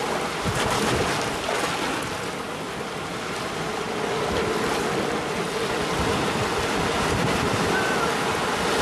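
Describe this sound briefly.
Sea waves washing onto a beach.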